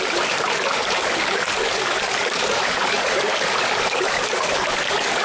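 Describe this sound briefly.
Steady, unbroken rushing sound like flowing stream water, with no low rumble.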